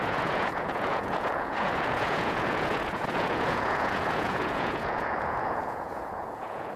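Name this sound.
wind noise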